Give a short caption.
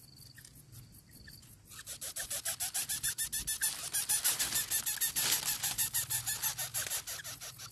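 Coucal nestlings in their grass nest giving a rapid, raspy buzzing call while begging with open gapes.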